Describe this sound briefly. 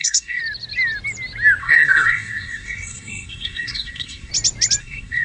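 Several songbirds singing at once: overlapping short chirps, whistled phrases and quick trills.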